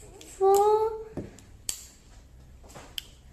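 A child's drawn-out, wordless hum rising slightly in pitch about half a second in, with a handful of sharp clicks from small objects knocked together in her hands.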